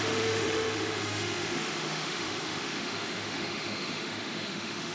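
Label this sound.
subway train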